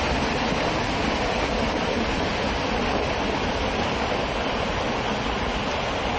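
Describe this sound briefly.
Rockslide: rock and earth pouring down a steep slope, a continuous rumble and clatter that slowly fades.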